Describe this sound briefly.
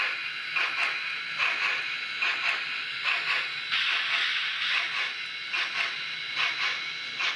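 Soundtraxx Tsunami sound decoder in a Mantua HO-scale 2-6-6-2T logging locomotive, playing steam exhaust chuffs through the model's small speaker. The chuffs come in a steady, even rhythm over a continuous hiss.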